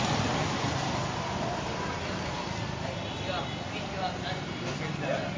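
Busy street ambience: steady traffic noise from passing engines, with people talking in the background.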